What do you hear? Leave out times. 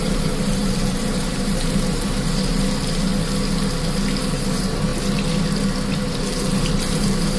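Bathroom tap running steadily into a washbasin, the stream splashing over soapy hands as they are rinsed.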